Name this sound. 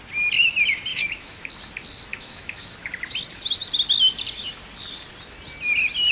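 bird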